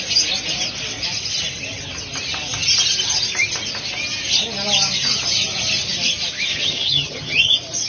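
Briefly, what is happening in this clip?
Many caged songbirds chirping and calling at once: a dense, overlapping twitter of short high notes and trills.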